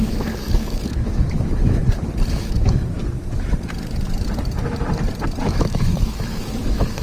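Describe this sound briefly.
Enduro mountain bike descending a dirt forest trail at speed: steady wind noise on the camera microphone over the tyres rolling on dirt, with frequent knocks and rattles from the bike over bumps.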